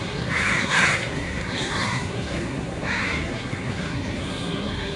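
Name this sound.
crow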